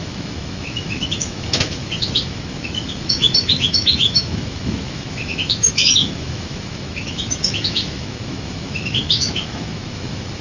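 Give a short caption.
Small bird chirping in repeated short bursts of high notes throughout. Wing flaps of a sparrowhawk hopping between its perch and the glove.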